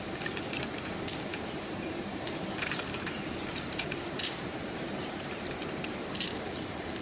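Pearls clicking against one another as they are picked out of a freshwater mussel and gathered in a hand: a handful of short, sharp clicks at irregular moments, over a steady rush of flowing water.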